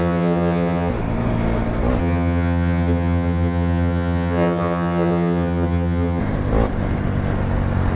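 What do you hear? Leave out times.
Motorcycle engine running while riding.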